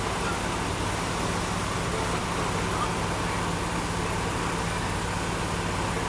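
Heavy diesel truck engine running steadily at low speed, a constant low drone.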